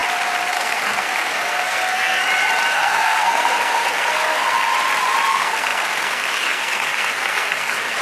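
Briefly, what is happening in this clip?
Theatre audience applauding after a live performance.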